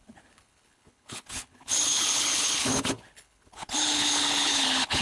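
Cordless drill-driver running at full speed into the workbench's wooden apron in two steady runs of about a second each, with short trigger blips before and after.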